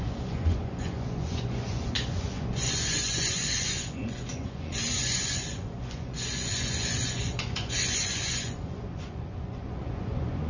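Clicker ratchet of a gold conventional fishing reel buzzing as the spool is spun by hand, in four bursts of about a second each, with a few lighter clicks before them.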